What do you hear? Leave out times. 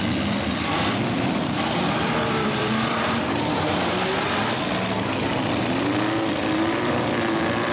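Demolition derby mini trucks' engines revving and running hard as they ram and push one another, the pitch rising and falling.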